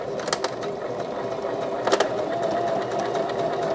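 Janome HD-3000 electric sewing machine running steadily, stitching a rolled hem in nylon fabric, with a steady motor hum and two sharp clicks.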